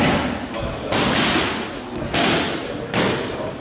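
Boxing gloves striking handheld focus mitts. There are four sharp smacks at uneven intervals, each trailing off briefly.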